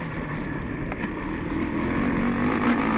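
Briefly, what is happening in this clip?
Dirt bike engine heard from on board, revving up and falling back again and again as the rider accelerates, shifts and rolls off, over a rough rush of noise.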